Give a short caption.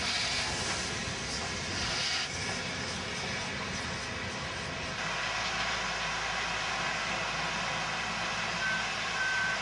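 A steam locomotive's steady hiss of escaping steam as it works slowly past.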